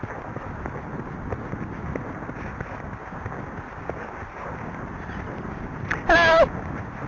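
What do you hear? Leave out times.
An Arabian horse's hoofbeats on a woodland track, with wind rushing on the microphone.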